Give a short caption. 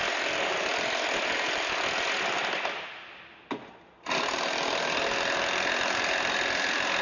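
A loud power tool running in two long spells, winding down each time it is released.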